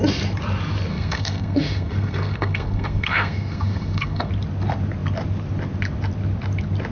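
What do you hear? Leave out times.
Close-up eating sounds: a person biting and chewing sauce-soaked seafood, with wet smacks and small clicks scattered throughout.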